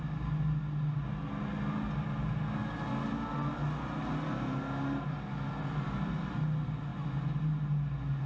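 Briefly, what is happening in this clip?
1984 Chevrolet Camaro race car's V8 engine heard from inside the cockpit at racing speed, its pitch climbing and dropping again and again as it is revved out, shifted and lifted for corners.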